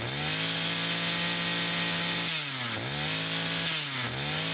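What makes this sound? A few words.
brush cutter engine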